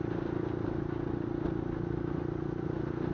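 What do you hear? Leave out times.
Motorcycle engine running at a steady cruise while riding.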